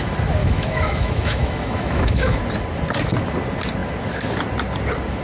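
Utility knife blade scoring and cutting through thin plywood along a routed outline, with irregular small clicks and scrapes. It is slicing the last skin of wood that the CNC bit, set a hair too high, left uncut.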